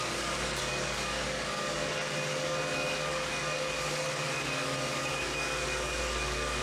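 Steady machine hum with a whooshing hiss and a few faint steady tones, holding level throughout.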